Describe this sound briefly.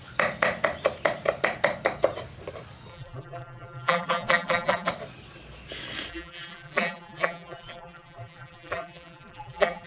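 Kitchen knife chopping fresh chillies on a wooden cutting board: irregular single knocks of the blade on the board.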